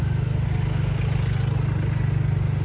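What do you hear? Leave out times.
Motor vehicle engine running steadily: a loud, low, even drone.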